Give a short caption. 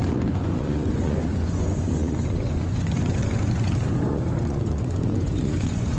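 Several large cruiser and touring motorcycles riding slowly past in a line, their engines making a steady, loud low rumble.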